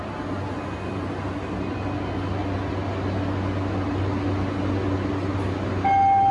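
Steady mechanical hum of an E235 series train standing at the platform with its doors open, its equipment running. Near the end a louder steady tone sounds, the start of a chime.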